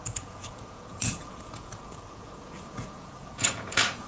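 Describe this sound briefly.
K'nex plastic rods and connectors snapping together: sharp separate clicks as pieces are pressed into place, about six of them spread out.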